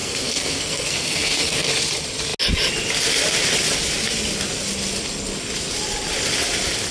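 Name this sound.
hiss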